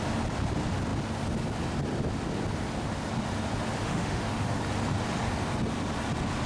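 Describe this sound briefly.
Motorboat underway: its wake churning and rushing, wind buffeting the microphone, and a steady low engine hum underneath.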